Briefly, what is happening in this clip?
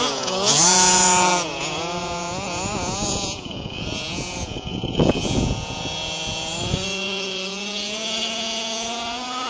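Small two-stroke gasoline engines of 1/5-scale RC cars racing, revving up and down with the throttle.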